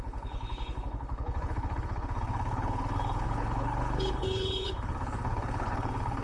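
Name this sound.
motorcycle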